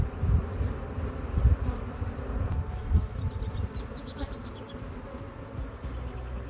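Honeybees buzzing around the microphone in defensive, agitated flight after stinging; the buzz swells and fades. A steady high whine runs under it, and a brief run of high chirps comes about halfway through.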